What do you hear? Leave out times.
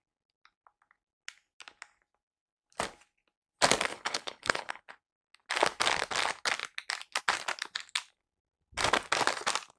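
Plastic snack bag crinkling and crackling in bouts as a hand rummages inside it, with silent pauses between.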